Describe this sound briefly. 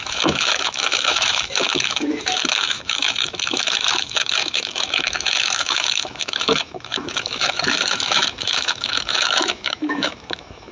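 A spoon stirring and scraping in a bowl of cold milk as custard powder is dissolved, with the plastic custard-powder packet crinkling in the other hand.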